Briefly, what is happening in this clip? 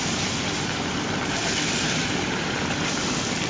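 A puri deep-frying in very hot oil in a kadhai: a steady sizzle and bubbling of the oil around the dough.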